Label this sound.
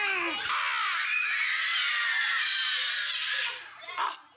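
children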